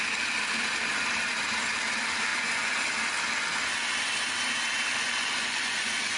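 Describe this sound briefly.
Electric food processor running, its blade chopping tomatoes and green chillies into a fine masala.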